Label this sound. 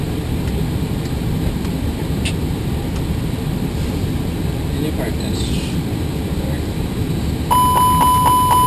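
cockpit alarm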